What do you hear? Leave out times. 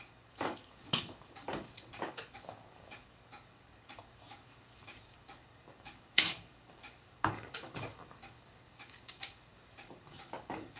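Irregular clicks, taps and small rattles of a small screwdriver and the plastic housing of a car FM transmitter as it is handled and taken apart, with a faint, steady ticking behind.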